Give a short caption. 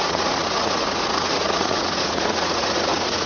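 Pilot boat underway close alongside a ship's hull: a loud, steady rush of water and wind, with the boat's engine running underneath.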